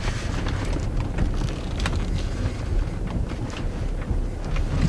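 2014 Mercedes-Benz GLK 250 BlueTEC crossover driving over a rough dirt and gravel track: a steady low rumble of tyres and running gear, with scattered small clicks from stones.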